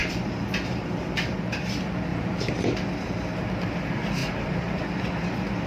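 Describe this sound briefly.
Metal screwdriver clicking and tapping against an electric fan's blade hub and motor shaft while the shaft is being worked on.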